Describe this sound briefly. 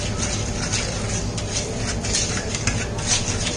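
A metal spoon stirring a liquid soy-sauce marinade in a ceramic baking dish: irregular light scrapes and clinks of metal against the dish.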